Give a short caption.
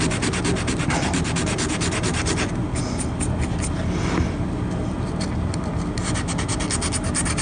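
Fast, faint back-and-forth rubbing of 220-grit sandpaper on the bite area of a metal mouthpiece, shaping and smoothing the bite-plate repair material at the coarse stage.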